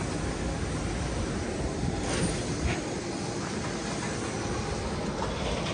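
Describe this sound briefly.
Steady airport apron noise: the continuous hum and rumble of airliners and ground equipment at the gates, with faint intermittent beeping tones and a couple of sharp clicks.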